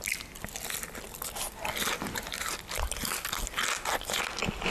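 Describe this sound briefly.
Close-miked chewing of a breaded boneless chicken wing dipped in ranch.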